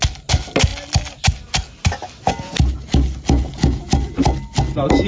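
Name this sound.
pestle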